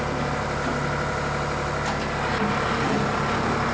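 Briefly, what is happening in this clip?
Ford backhoe's engine running steadily as its bucket digs out a tree stump.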